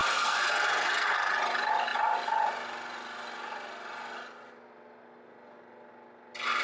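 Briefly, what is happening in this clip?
Porter Cable 18-inch variable-speed scroll saw making two relief cuts.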